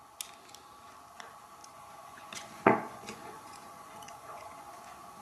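Screwdriver and pliers prying at the plastic drive gear on a small blend-door actuator motor's shaft: scattered light clicks and scrapes, with one sharper click about three seconds in.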